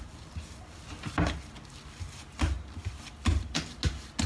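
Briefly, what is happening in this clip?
Sweet bread dough being kneaded by hand on a plastic cutting board: irregular soft knocks as it is pressed and pushed against the board.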